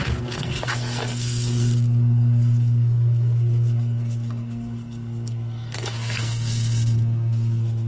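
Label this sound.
sugar bag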